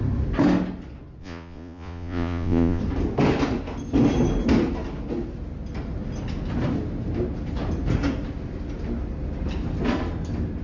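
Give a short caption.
Repeated clanks and knocks of anchor chain and longline gear on the fishing boat's metal rail and chute, over the steady low drone of the boat's engine.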